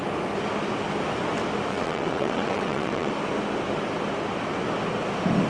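Steady hiss of room background noise with a low steady hum, and a faint stroke or two of a marker writing on a whiteboard.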